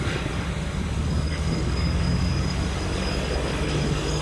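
Diesel-electric locomotive hauling a passenger train as it slows to stop at a station: a steady, low engine rumble with the rolling of the coaches, and a faint, thin high squeal that joins about one and a half seconds in.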